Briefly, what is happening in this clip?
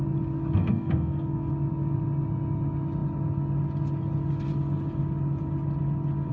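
Cabin noise inside an Airbus A320-214 taxiing, heard from a seat over the wing: its CFM56-5B engines run at low taxi thrust as a steady hum with several held tones.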